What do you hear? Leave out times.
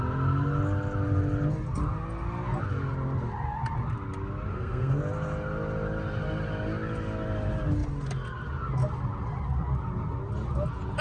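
Drift car being driven hard.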